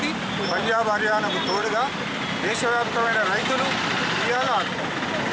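A man speaking Telugu without pause, over a steady hum of street traffic.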